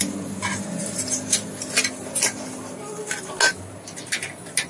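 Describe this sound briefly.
Irregular sharp clicks and light taps.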